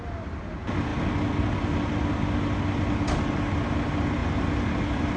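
Steady mechanical hum of an idling vehicle engine. It starts suddenly about half a second in and cuts off just at the end, with one short click near the middle.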